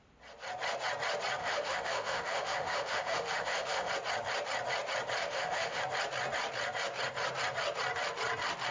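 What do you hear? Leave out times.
A fine-toothed blade worked by hand back and forth on a wooden hammer handle, cutting the wood in fast, even strokes.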